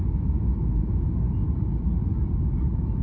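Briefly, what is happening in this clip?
Cabin noise in a Boeing 737-800 on final approach: a steady low roar from its CFM56-7B engines and the air rushing past the wing, with a faint steady high tone above it.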